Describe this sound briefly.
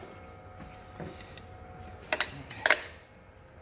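Hand tools and loose parts knocking and clinking against a stripped Ford Falcon inline-six engine block during teardown: a few short, sharp knocks.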